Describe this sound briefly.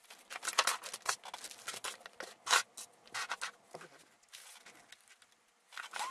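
Handling noise as a camera is turned and repositioned and small gel pots are moved about on a tabletop.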